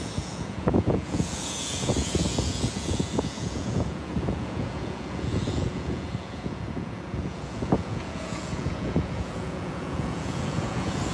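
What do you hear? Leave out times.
An HST's Mark 3 Pullman coaches rolling past close by, their wheels knocking over rail joints with short bouts of high wheel squeal.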